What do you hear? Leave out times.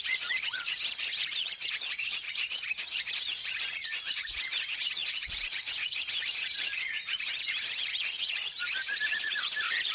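A dense, loud chorus of many small songbirds calling and chirping over one another.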